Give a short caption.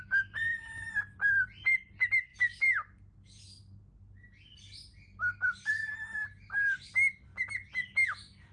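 Cockatiel singing.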